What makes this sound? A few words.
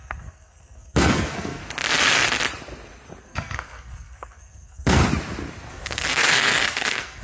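fireworks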